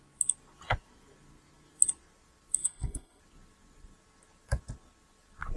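Computer mouse and keyboard clicks: a scattering of short, separate clicks, several coming in quick pairs.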